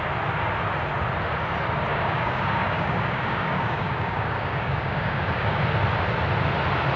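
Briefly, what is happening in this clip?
Emirates Airbus A380-861's Engine Alliance GP7200 turbofans running in reverse thrust on the landing rollout on a wet runway.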